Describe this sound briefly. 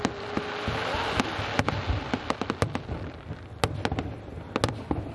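Fireworks going off: an irregular run of sharp bangs and crackles from aerial shells and low fountains over a low rumble.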